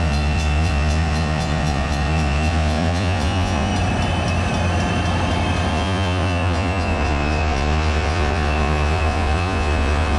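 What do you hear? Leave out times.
Slow freight train rolling through a grade crossing: tank cars clanking over the rails under the steady low drone of an approaching diesel locomotive, with a crossing bell ringing.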